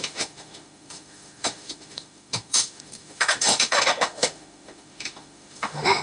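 Clicks, taps and light rattles of a baby swing's tube frame and plastic fittings being handled and pushed together during assembly. One sharp knock a little under two and a half seconds in is the loudest, followed by a quick run of clicks.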